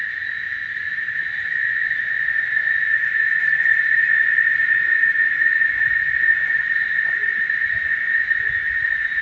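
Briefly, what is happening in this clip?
Cicadas singing in the treetops.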